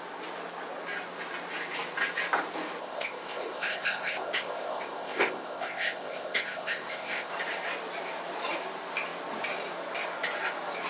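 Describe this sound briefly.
Char koay teow (flat rice noodles) stir-frying in a hot wok: a steady sizzle under rapid, irregular clacks and scrapes of a metal spatula against the wok.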